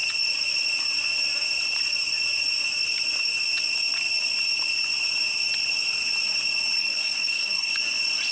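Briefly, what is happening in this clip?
Insects trilling in a steady, high-pitched chorus, with scattered light clicks of chopsticks picking food from a metal pan.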